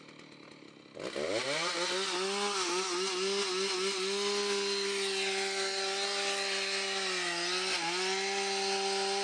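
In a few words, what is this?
chainsaw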